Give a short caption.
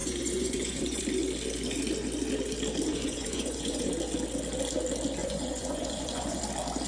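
Refrigerator door water dispenser pouring a stream into an insulated water bottle.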